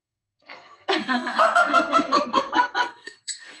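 A woman laughing: a loud run of quick, pulsed laughs starting about a second in and lasting about two seconds.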